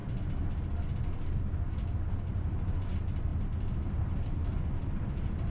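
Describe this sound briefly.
AVG Stadtbahn tram-train running steadily along the track at speed, a loud, even rumble of wheels on rail heard from inside the driver's cab.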